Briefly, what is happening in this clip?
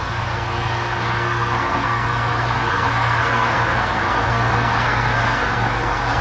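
Steady background noise.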